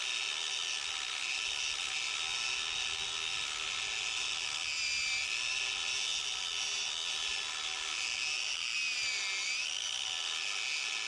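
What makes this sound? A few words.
angle grinder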